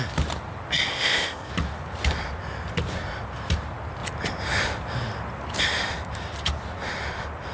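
A man's short grunt, then heavy breaths from a swordsman after a fight, with a few scattered sharp clicks.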